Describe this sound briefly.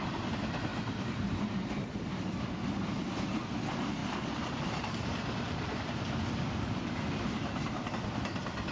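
Double-stack intermodal freight cars rolling past at fairly high speed: a steady, dense noise of steel wheels running on rail, with faint wavering high tones from the wheels.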